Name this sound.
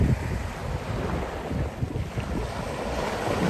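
waves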